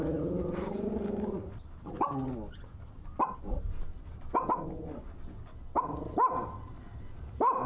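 A dog gives a long, wavering howl-like cry, then barks sharply about seven times, roughly once a second: an agitated reaction to fireworks.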